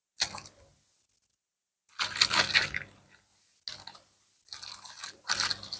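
Bubble wrap crinkling as it is handled and unwrapped by hand, in several separate bursts, the longest one in the middle.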